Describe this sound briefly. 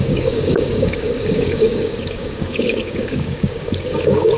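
Underwater sound picked up by a submerged camera: irregular water movement with trickling and pouring sounds.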